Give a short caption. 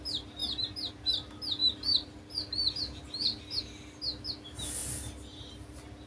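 Young domestic chicks peeping.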